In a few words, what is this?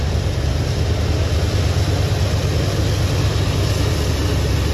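freight train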